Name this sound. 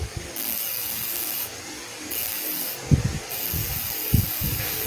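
tattoo machine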